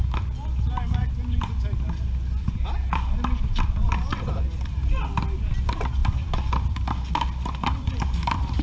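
One-wall paddleball rally: solid paddles striking the small rubber ball and the ball hitting the concrete wall and court, an irregular series of sharp cracks, the loudest about three-quarters through.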